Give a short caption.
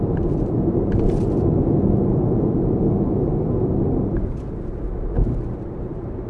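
Steady tyre and road noise of a Lexus RX 450h cruising on an expressway, heard inside the cabin.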